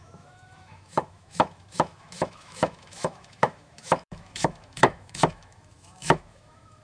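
Cleaver slicing an onion on a round wooden chopping board: about a dozen sharp, evenly paced chops, a little over two a second, starting about a second in and stopping just after six seconds.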